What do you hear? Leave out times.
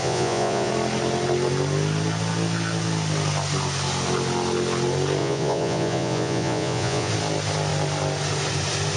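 ATV engine revving hard under load as the quad churns through a deep mud hole, its spinning wheels throwing mud.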